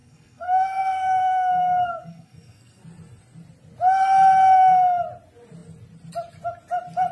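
Ceramic Andean whistling jar rocked by hand so its built-in whistle sounds an animal-like call. Two long steady whistles of about a second and a half each, each dipping slightly in pitch as it ends, then near the end a quick run of short whistles, about four a second.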